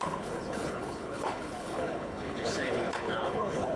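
Tennis ball struck by rackets in a baseline practice rally: three sharp pops about one and a half seconds apart.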